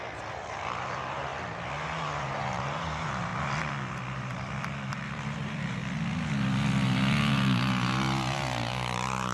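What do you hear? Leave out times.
Racing quad ATV engine revving hard as it climbs a dirt hill-climb track.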